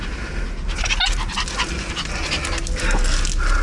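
Excited Shih Tzu panting, with one short high yelp about a second in.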